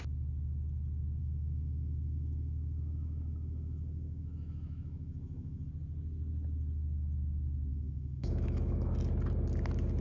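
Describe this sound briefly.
Small clicks and crinkly handling noises.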